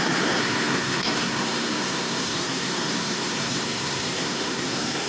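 Lamb ribs sizzling in the hot basket of a Ninja Foodi Grill air fryer: a steady hiss that eases off slightly, with one light click about half a second in.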